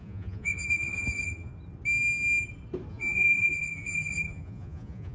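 A whistle blown in three steady, high blasts, the last the longest: a pigeon fancier whistling to call returning racing pigeons down into the loft.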